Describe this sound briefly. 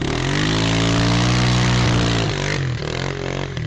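Dirt bike engine revving hard.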